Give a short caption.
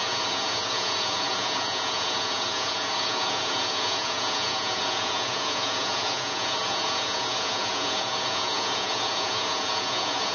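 Buildskill BPS1100 650 W HVLP electric paint sprayer running steadily while spraying paint: a constant rush of air with a fixed whine from its turbine blower motor.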